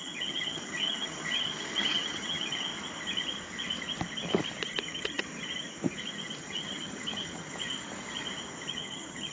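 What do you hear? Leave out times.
Night chorus of calling insects.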